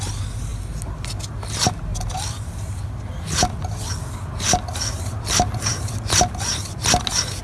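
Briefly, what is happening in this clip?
Plastic syringe pumped to blow air into a scooter's final-drive filler hole, forcing the leftover gear oil out.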